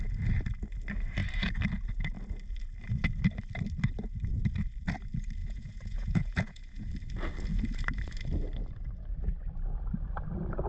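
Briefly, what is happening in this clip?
Underwater sound at a reef: a muffled low water rumble with many scattered sharp crackling clicks.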